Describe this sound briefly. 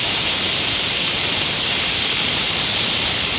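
Oxy-acetylene welding torch flame hissing steadily, an even high hiss that does not change.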